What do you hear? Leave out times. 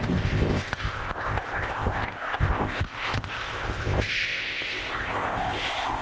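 Ice hockey skates scraping and carving on rink ice during play, with scattered sharp clicks and wind rushing over the microphone.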